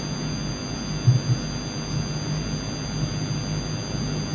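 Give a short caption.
Steady mains hum and hiss of an old recording.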